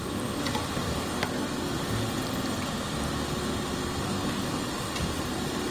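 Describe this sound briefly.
Water at a rolling boil in a frying pan, a steady bubbling hiss, as bagel-dough rolls are boiled before baking. A few sharp clicks of a plastic slotted turner against the pan stand out.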